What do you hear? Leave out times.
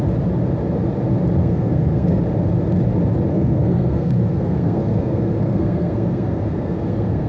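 Steady low rumble of a vehicle cruising at highway speed on a paved road, with no changes in speed.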